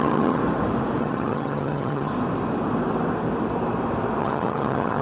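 Vivarail Class 230 diesel-electric train approaching along the track, a steady drone and rumble of its diesel engines and running gear. A few faint high ticks near the end.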